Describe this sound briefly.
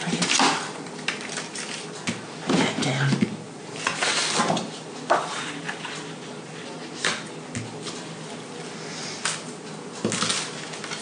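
Paper and plastic stencils rustling and tapping as they are handled.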